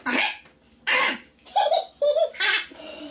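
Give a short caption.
A man's wordless clowning vocal sounds: short yelp-like exclamations and breathy, laugh-like bursts.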